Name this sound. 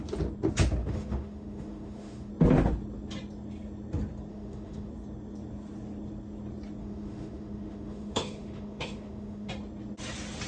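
water tap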